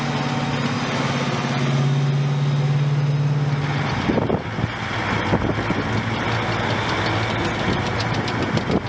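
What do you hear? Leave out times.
Heavy military vehicle diesel engines idling, a steady low drone whose pitch and character change abruptly several times.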